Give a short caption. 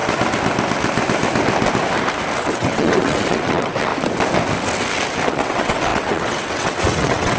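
Many consumer fireworks going off at once: rockets bursting in a dense, unbroken crackle.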